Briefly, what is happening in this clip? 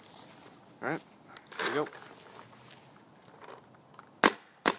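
Shocker SFT electropneumatic paintball marker firing.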